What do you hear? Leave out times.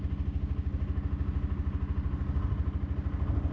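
Boat engine running steadily: a continuous low throbbing note with no let-up.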